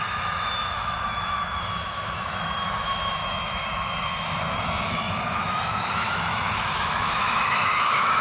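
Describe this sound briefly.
Pilatus PC-24's twin Williams FJ44-4A turbofans running on the runway.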